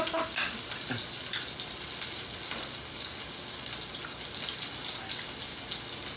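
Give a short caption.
Burger patties sizzling inside a closed electric contact grill, a steady hiss of frying.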